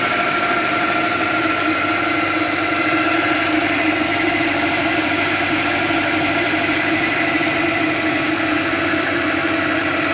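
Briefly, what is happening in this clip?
Ninja Professional Plus Kitchen System blender motor running steadily with an even whine while mixing chocolate chip cookie dough.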